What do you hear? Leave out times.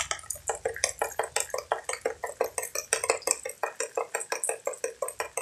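Water dripping fast and steadily onto a hard wet surface.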